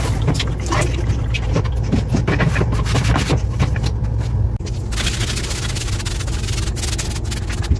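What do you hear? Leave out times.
Plastic refrigerator drawers and shelf parts knocking and scraping against each other and a stainless steel sink as they are scrubbed and rinsed, with a few sharp clunks.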